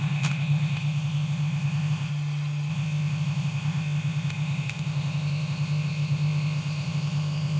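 A steady low electrical hum: one unchanging tone, with a faint higher whine above it.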